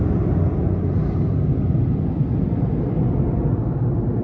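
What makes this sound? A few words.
air dryer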